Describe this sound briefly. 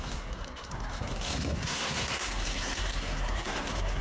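Outdoor street noise: a steady low rumble with a few sharp knocks and rattles.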